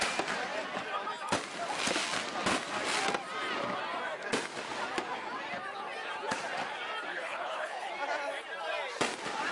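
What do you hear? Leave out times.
Aerial fireworks bursting overhead.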